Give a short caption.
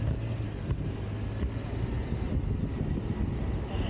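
A motor vehicle driving along: a steady low engine hum under road and wind noise, with a few brief knocks.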